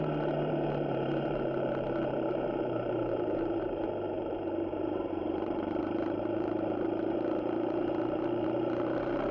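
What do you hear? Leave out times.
Suzuki Gixxer 150's single-cylinder engine running under way, picked up by a camera mounted on the bike.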